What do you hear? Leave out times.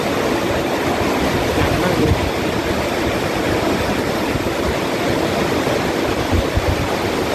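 Torrential rain and strong wind of a violent storm: a steady, dense rush of downpour, with gusts buffeting the microphone a few times.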